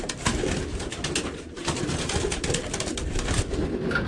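Homing pigeons cooing in a small wooden loft, with frequent short wing flaps and scuffles as the birds are shooed around.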